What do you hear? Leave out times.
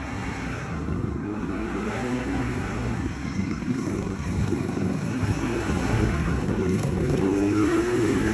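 Paramotor trike's engine and propeller running.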